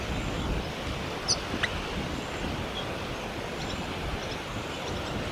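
Steady wind noise on the microphone, with a few brief high bird chirps about one and a half seconds in and one more a second later.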